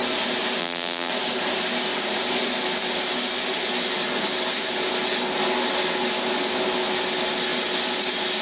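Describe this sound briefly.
Delta 50-850 1.5 HP dust collector running with a steady hum while its hose sucks wood shavings out of a bin, a continuous rushing hiss of air and chips through the hose.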